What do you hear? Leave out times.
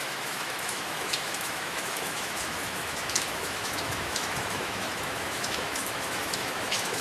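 Steady rain falling, an even hiss with frequent sharp ticks of single drops landing close by.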